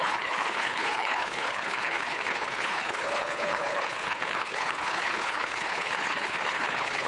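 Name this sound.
audience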